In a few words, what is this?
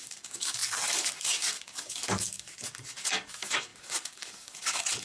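masking tape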